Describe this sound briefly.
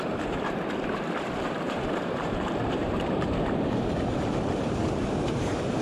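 Ocean surf breaking and washing through the shallows, a steady rushing wash that swells and eases, with wind buffeting the microphone.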